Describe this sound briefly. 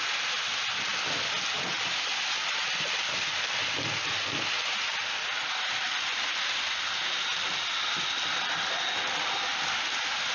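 Model CC 40101 electric locomotive with a DCC sound decoder running with its Mistral coaches on the layout: a steady hissing running noise of wheels, motor and onboard locomotive sound, with light knocks here and there.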